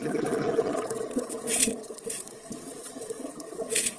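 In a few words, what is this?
scuba bubbles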